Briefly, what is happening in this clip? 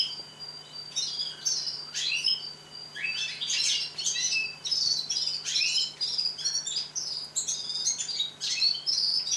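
A flock of small songbirds chirping busily, many short calls overlapping with no pause.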